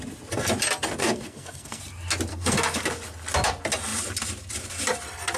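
Irregular knocks, rattles and scraping as a Jeep Cherokee XJ rear seat belt's retractor and webbing are worked through the trim and pulled free of the body.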